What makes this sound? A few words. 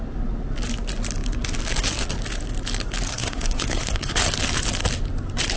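plastic wrapper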